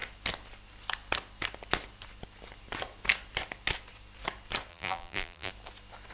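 A deck of tarot cards being shuffled by hand: quick, irregular card snaps and taps, several a second.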